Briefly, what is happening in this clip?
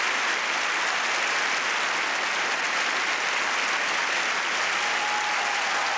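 Large theatre audience applauding steadily.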